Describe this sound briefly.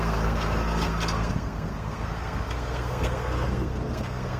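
Caterpillar 3116 six-cylinder diesel engine of a GMC TopKick dump truck running steadily.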